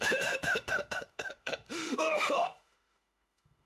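A man laughing hard, the laughter breaking into coughs, and stopping about three seconds in.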